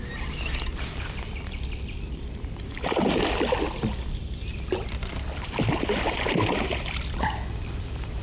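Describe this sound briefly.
Water splashing and sloshing in several irregular bursts as a hooked trout thrashes at the surface and is scooped up in a landing net.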